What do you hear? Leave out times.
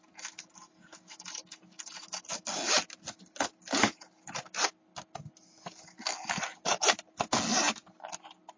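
Clear plastic packaging of a CD carry case being handled and opened: crinkling and tearing in irregular bursts, with scattered sharp clicks and taps.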